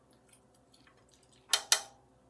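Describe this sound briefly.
Someone eating noodles.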